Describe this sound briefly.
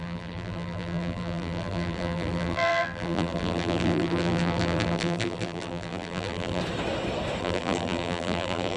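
TU2 narrow-gauge diesel locomotive approaching and passing.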